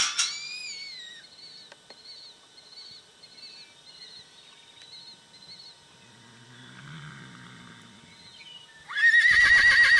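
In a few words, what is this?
horse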